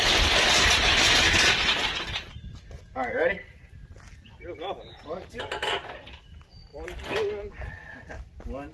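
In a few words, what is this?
engine crane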